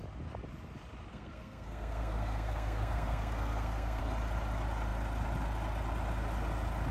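Road vehicle running, a steady low rumble with road noise that comes in and grows louder about one and a half seconds in.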